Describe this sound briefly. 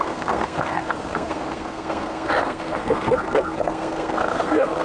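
A turkey gobbling and calling in runs of short, rapid notes.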